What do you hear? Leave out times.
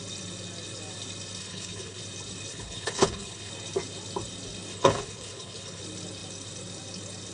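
Kitchen knife chopping on a wooden cutting board: a few separate knocks.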